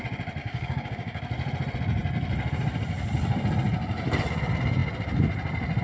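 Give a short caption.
Engine of a homemade karakat, a big-tyred amphibious ATV, running under way.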